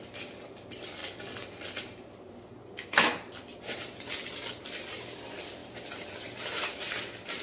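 Plastic bag of white cake mix crinkling and rustling as it is opened and emptied into a glass mixing bowl, with many small clicks and one louder sharp click about two and a half seconds in.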